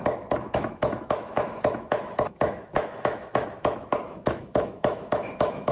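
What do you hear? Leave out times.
A cleaver mincing meat on a thick round wooden chopping board.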